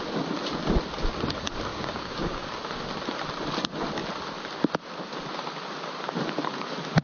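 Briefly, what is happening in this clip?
Steady rushing noise on a handheld camera's microphone carried on foot.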